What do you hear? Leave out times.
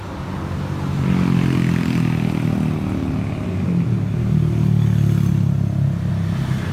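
A motor vehicle engine running.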